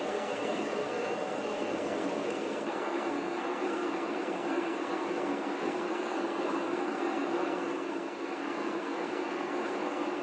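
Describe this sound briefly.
Metal lathe running steadily while a brazed-tip boring bar cuts the inside of the spinning metal workpiece.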